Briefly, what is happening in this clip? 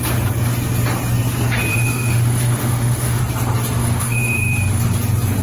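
Chamberlain B970 belt-drive DC garage door opener running slowly on its 12-volt battery backup as it closes the door: a steady motor hum.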